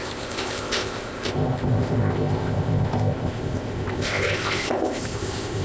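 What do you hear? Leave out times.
Broth being scooped from a plastic bucket and poured into a steel tray.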